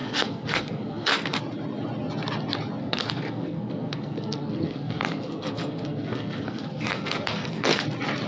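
Packaging being opened by hand: irregular clicks, scrapes and crinkling of plastic and cardboard. The sharpest snaps come about a second and a second in and again near the end.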